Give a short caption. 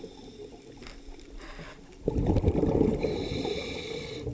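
Scuba diver breathing through a regulator underwater.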